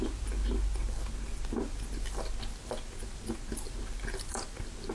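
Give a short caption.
Close-up chewing of a moist lump of edible clay.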